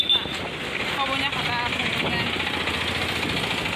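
Street traffic: vehicle engines running steadily, with a brief high tone near the start and faint voices of passers-by.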